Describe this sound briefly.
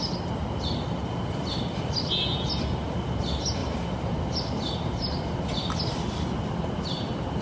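Steady low background hum of the city with many short, high chirps from small birds, repeated throughout.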